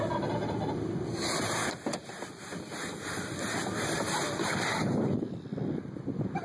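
Rushing, wind-like noise on the microphone, heaviest in the middle, with a couple of sharp knocks about one and a half seconds in, as the camera is jostled during a scuffle with a strutting wild turkey gobbler. A short falling call comes near the end.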